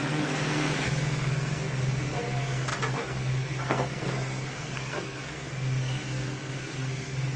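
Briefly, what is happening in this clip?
Girak six-seater detachable gondola lift station running, a steady low mechanical hum with noise of the cabins moving through the station, and people's voices.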